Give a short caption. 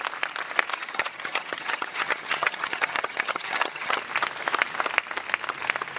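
Large crowd applauding at length, dense continuous clapping with no break.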